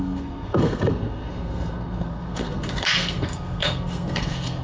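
A few sharp clicks and knocks from a plastic pepper shaker being handled over raw steaks, two close together about a second in and a louder clack about three seconds in, over a faint low hum.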